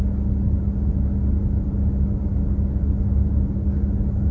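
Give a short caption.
Steady low drone of a container ship under way: a deep, unchanging rumble with a constant hum from the ship's engines and machinery.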